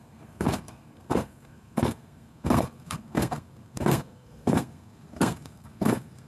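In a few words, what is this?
footsteps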